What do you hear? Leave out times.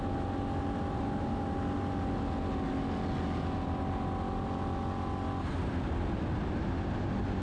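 Racing motorcycle engine heard from on board at full speed: it climbs in pitch with several gear changes.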